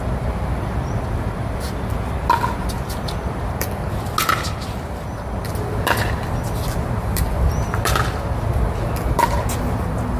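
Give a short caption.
Pickleball paddles hitting a plastic ball back and forth in a rally.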